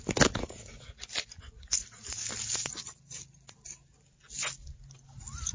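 A golden retriever sniffing and breathing close to the microphone: irregular short hissy snuffles among sharp clicks and rustles.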